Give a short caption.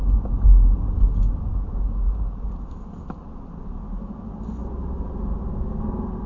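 Road and engine noise inside a moving BMW's cabin.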